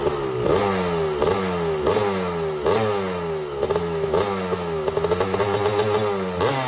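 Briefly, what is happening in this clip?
Two-stroke dirt bike engine revved again and again.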